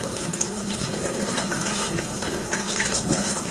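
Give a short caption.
Three-week-old German Shepherd puppies lapping and smacking at their food in a shared bowl: a steady run of small, wet clicks, over a faint steady hum.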